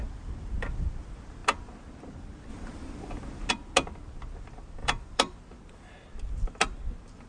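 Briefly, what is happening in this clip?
Irregular sharp clicks and light taps, about a dozen, some in quick pairs, as small fasteners and parts are undone and lifted off the top of a two-stroke Flymo mower engine by hand.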